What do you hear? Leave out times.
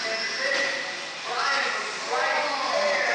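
Indistinct voices talking throughout, over a steady high hiss.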